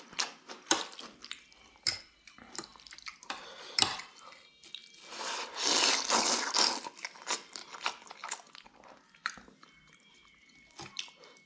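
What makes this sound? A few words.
eating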